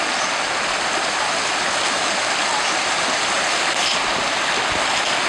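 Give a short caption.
Shallow stream rippling over a gravel and stone bed, a steady even rush of water.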